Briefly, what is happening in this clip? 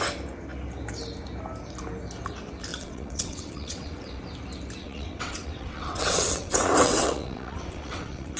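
Close-up mouth sounds of eating thukpa noodle soup: wet chewing.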